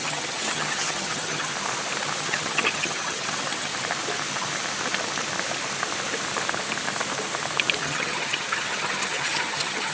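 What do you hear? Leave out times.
Steady rush of a shallow stream running over rocks.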